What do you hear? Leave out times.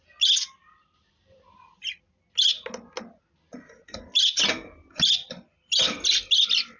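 Budgerigars chirping.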